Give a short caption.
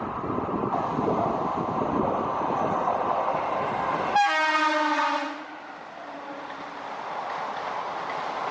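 Express passenger train hauled by a WAP-4 electric locomotive passing at speed: a rumble of approaching trains.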